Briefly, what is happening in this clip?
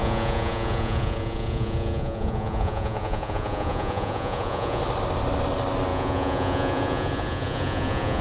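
Small 50cc moped engines running at speed.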